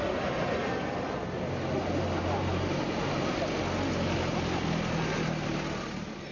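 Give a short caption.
Engines of vintage rally cars running at low speed as they pass close by, a steady low hum, with the chatter of a crowd of onlookers over it.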